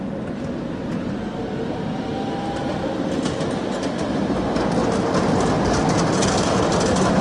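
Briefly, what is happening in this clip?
Tram running along its track.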